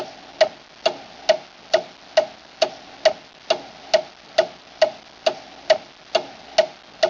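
Steady clock-like ticking, a little over two evenly spaced ticks a second, each a sharp click with a short wooden-sounding note.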